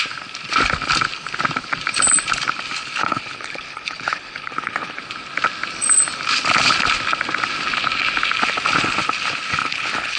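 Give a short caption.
Mountain bike rattling and clattering over a rough dirt singletrack, with many sharp clicks and a steady hum underneath, picked up by a camera mounted on the bike.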